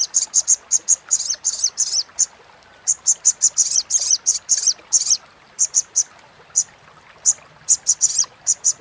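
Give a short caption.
Olive-backed sunbird giving its rapid, sharp chattering call (crecetan).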